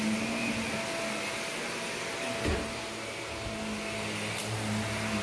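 Upright bagless vacuum cleaner running steadily as it is pushed over carpet, with a single thump about two and a half seconds in.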